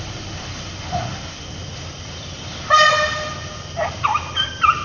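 Asian elephant trumpeting once, loud and horn-like, about two and a half seconds in, as a threat display during a mock charge. Several short high calls follow near the end.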